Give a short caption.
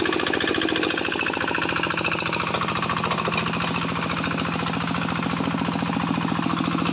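Homemade hand tractor's single-cylinder diesel engine running with a rapid, even beat while hauling a load of lumber over rough, muddy ground.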